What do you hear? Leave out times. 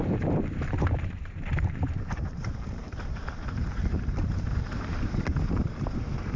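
Wind buffeting the microphone of a camera on a mountain bike descending a rocky dirt singletrack, over the rush of knobby tyres on loose stones and the bike's frequent clicks and rattles.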